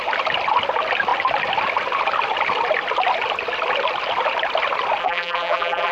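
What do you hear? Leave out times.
Small rocky stream trickling and burbling steadily over stones, a busy, even run of water with many small splashes.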